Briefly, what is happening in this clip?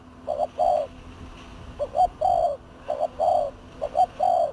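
Spotted doves cooing over and over, each phrase a run of two or three soft notes.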